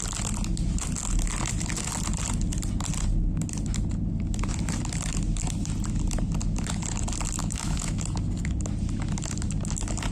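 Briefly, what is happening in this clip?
Plastic snack-cake wrapper crinkling and crackling continuously as it is handled and pulled open along its crimped seal.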